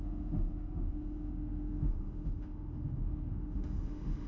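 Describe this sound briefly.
Hitachi Class 802 bi-mode train pulling away on diesel power, heard from inside the carriage.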